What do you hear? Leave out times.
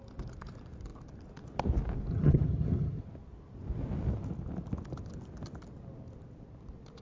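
Typing on a laptop keyboard: scattered, light key clicks as commands are entered.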